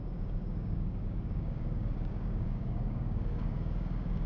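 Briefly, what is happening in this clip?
City street traffic noise picked up by a camera on the handlebars of a moving electric scooter.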